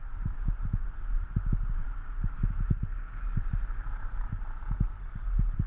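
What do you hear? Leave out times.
Wind buffeting the microphone of a camera on a moving bicycle, a loud low rumble with irregular thumps, over steady road noise.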